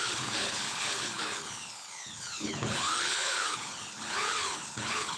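Electric drill spinning a bit into a hole in fibre-cement board (Hardiflex), widening it into a countersink so a blind rivet's head will sit flush. The motor whine and the grinding of the bit rise and fall in pitch several times.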